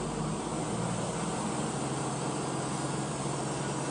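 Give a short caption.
An engine idling steadily.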